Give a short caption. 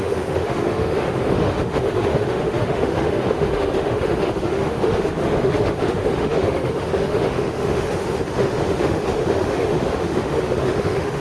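Steady wind rush and road noise from a motorcycle ride at highway speed, buffeting the microphone, with a constant low drone underneath.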